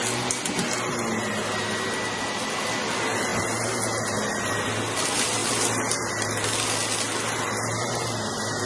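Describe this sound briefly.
Stick vacuum running steadily as its floor head is pushed back and forth through thick shag rug pile.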